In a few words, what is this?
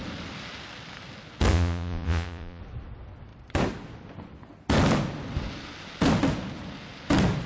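fireworks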